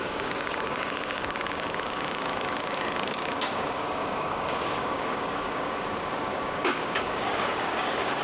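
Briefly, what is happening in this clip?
Shizuoka Railway 1000 series electric train, built by Tokyu Car in 1976, heard from inside the driver's cab as it pulls away from a stop and runs: steady running noise of motors and wheels on rail, with a few sharp clicks.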